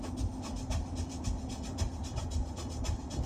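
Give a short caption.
Road noise inside a moving van: a steady low rumble from the tyres and engine, with continual light rattling and clicking over it and a faint steady hum.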